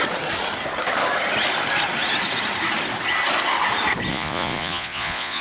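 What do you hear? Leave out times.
A pack of radio-controlled racing trucks running flat out on a dirt track, their motors giving a loud, high-pitched whine. The sound swells and falls as the trucks pass.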